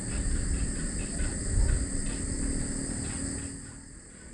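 Crickets chirping in a steady high chorus over a low outdoor rumble, which fades away about three and a half seconds in.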